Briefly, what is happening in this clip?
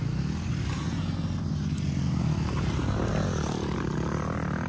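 Dirt bike engines revving as the bikes ride around and past, the pitch climbing and dropping over and over.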